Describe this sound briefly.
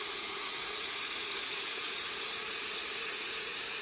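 Hot water and steam hissing steadily out of the open hot-water wand of a Vibiemme Super HX heat-exchanger espresso machine as its hot boiler is drained.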